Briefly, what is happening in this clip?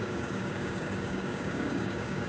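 A steady mechanical hum over an even hiss, like an engine or motor running at idle, unchanging throughout.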